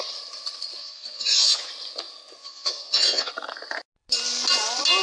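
Metal ladle stirring and scraping in a metal cooking pot, with sharp clinks against the pot, over the sizzle of onions, tomatoes and green chillies frying in ghee. The clinks come more often and louder after a brief drop-out about four seconds in.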